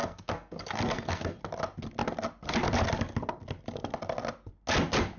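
Speed Stacks plastic sport-stacking cups clattering in a fast run of quick knocks as they are stacked and unstacked in a timed cycle, cups hitting each other and the mat, with the loudest hits near the end.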